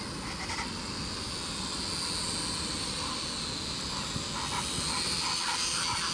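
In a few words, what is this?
drone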